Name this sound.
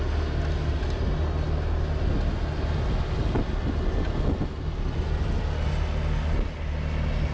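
diesel engine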